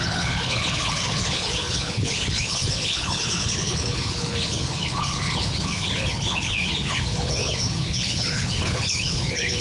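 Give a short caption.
Chorus of many caged songbirds, among them canaries, chirping and twittering without pause, with a few lower clucking calls from chickens and a steady low rumble underneath.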